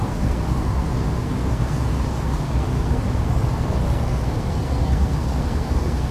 Berlin Wall of Sound, rudow alt-glienicke above highway tunnel artificial nature reserve 080909